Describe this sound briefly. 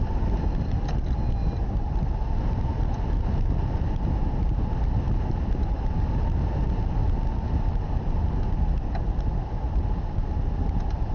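Airflow buffeting a hang glider's wing-mounted camera microphone in flight.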